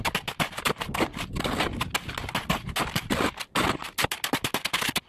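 Shovel scraping and chopping through gravelly Quikrete concrete mix in a wheelbarrow tub: a quick, irregular run of gritty scrapes and knocks as the mix is turned over.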